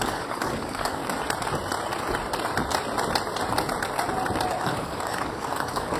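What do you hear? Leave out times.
Audience applauding steadily.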